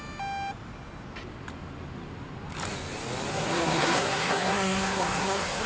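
DJI Mavic 2 Zoom quadcopter: a short three-note beep, then about two and a half seconds in its motors start and spin up with a rising whine, settling into a steady propeller buzz as the drone lifts off.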